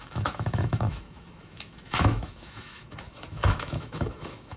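Large cardboard shipping box being pulled open by hand: cardboard scraping and rustling, with two sharp knocks about two and three and a half seconds in, the second the loudest.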